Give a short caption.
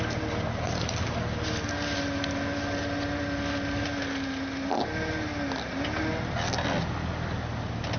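Jeep engine running steadily at low revs as it crawls up a rock ledge.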